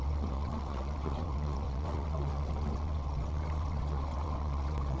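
60-horsepower outboard motor running steadily at trolling speed, a low even drone, with water washing and gurgling against the boat's hull.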